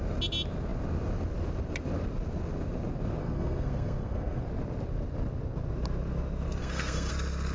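Motorcycle engine running steadily while riding, a constant low engine drone with wind and road rush over the microphone.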